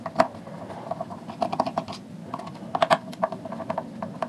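Small star-bit screwdriver turning out the corner screws of a plastic speaker housing: a run of soft, irregular clicks and scrapes, thickest around the middle.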